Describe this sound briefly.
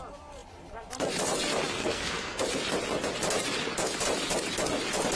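Several Kalashnikov-pattern assault rifles firing together from a trench line: a few scattered shots.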